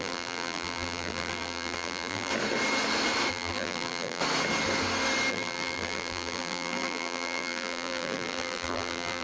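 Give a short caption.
Electric hand mixer running without a break, its twin beaters whisking flour into milk to make a bread dough; a steady whine rides over the motor's hum.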